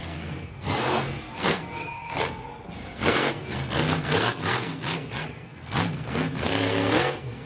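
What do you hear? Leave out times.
Monster truck engine revving up and down several times over a steady low running note, with sharp cracks clustered at the loudest moments.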